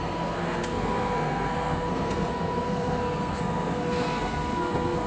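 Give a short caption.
Steady machine noise with a constant hum and a few light clicks: a Richpeace automatic four-side sewing machine running in production.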